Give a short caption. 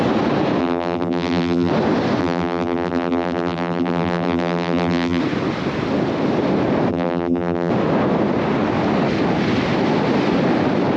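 Breaking surf washing steadily onto the beach, with wind buffeting the microphone.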